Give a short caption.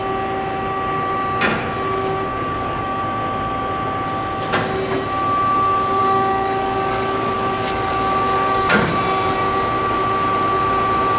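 1986 Tsugami MA-3H CNC horizontal machining center running a program: a steady mechanical hum with several whining tones that drop out and come back, and a few sharp clacks from the machine's mechanisms.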